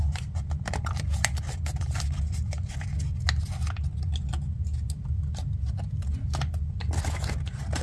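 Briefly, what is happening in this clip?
Origami paper being pinched, creased and folded by hand: scattered crisp crinkles and small ticks of paper, with a steady low hum underneath.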